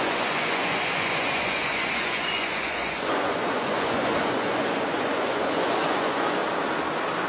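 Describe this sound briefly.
Suspended monorail car gliding past close by, with a steady high whine over a rushing noise.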